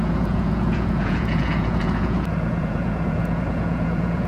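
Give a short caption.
Heavy diesel engine idling steadily.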